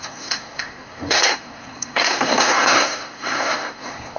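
Small wooden box pieces being set down and shuffled by hand on a plywood board: a light knock, a sharp wooden knock about a second in, then about a second of scraping and clattering as the pieces are slid around.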